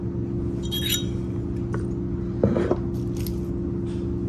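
Light metallic clinks of costume jewelry being handled: a ring taken off a steel ring mandrel and pieces shifted in a pile, with a bright clink about a second in and a few fainter clicks later. A steady low hum runs underneath.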